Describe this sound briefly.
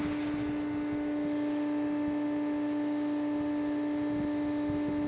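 Vacuum cleaner motor running steadily with a steady whine, drawing air through a long extension tube held at a yellow jacket nest entrance.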